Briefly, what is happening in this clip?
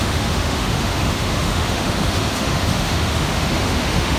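Steady hiss of heavy hurricane rain, with no separate hits or gusts standing out.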